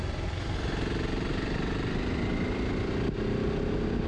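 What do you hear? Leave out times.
BMW G650 Xcountry's single-cylinder engine running while riding, its pitch rising and falling as the throttle changes, under heavy wind buffeting on the microphone.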